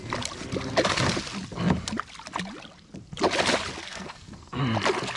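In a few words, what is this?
fish splashing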